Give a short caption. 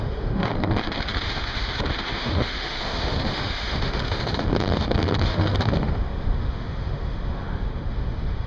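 Wind rushing over the microphone of a camera carried on a paraglider in flight.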